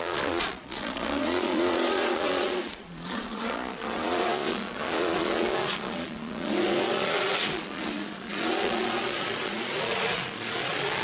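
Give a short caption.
Off-road race vehicle's engine revving hard in repeated bursts, its pitch rising and falling again and again as the throttle is worked.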